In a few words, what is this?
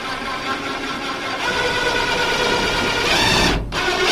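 drill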